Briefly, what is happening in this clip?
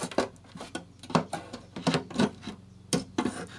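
A steel paint scraper scraping along the old finish of a wooden piano stool in short, irregular strokes.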